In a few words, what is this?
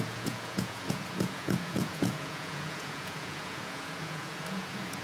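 tapping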